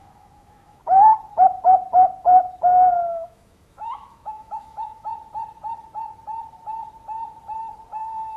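Bangkok-strain zebra dove (perkutut) singing. A loud phrase opens on a rising note, runs through four quick clipped coos and ends on a drawn-out note. After a short pause comes a softer, longer run of about a dozen rapid coos that ends on a held note.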